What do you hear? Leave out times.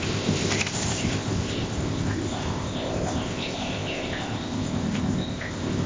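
Honeybees buzzing steadily as they work the corn tassels, a continuous low drone, with leaves brushing and a few small clicks over it.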